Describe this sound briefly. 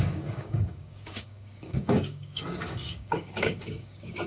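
Shaker cup of milk and energy powder being shaken hard.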